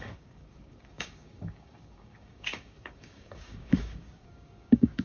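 Scattered soft clicks and taps of a ballpoint pen and journal being handled on a bed, with a louder thump about three and a half seconds in and a quick run of knocks near the end.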